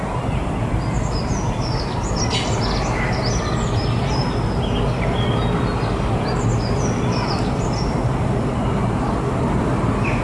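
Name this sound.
songbird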